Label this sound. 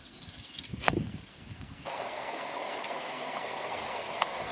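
stream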